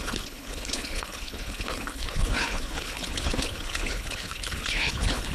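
Mountain bike descending a rough trail, heard from a body-mounted camera: rattling and many sharp knocks as the bike goes over rocks, with wind rumbling on the microphone. Squeaking of the rider's rubber prosthetic hand against the handlebar, a sign that it is starting to slip on the wet bars.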